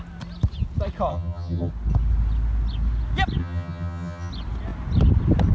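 Football goalkeeper drill on grass: a sharp smack about half a second in as the thrown ball is met, then dull thuds near the end as the young goalkeeper dives forward. Wind rumbles on the microphone, and faint voices come and go.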